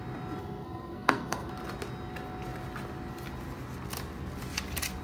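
Cardboard GoPro box and folded paper inserts being handled: a sharp tap about a second in, then a few lighter clicks and paper rustles near the end, over a steady background hum.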